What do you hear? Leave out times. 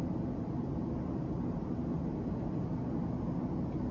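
Steady engine and airflow noise inside a jet airliner's cabin in flight, heard from a window seat.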